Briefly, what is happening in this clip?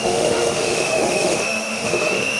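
Electric hand mixer running steadily with a high motor whine, its beaters working through a thick mascarpone, egg and sugar cream.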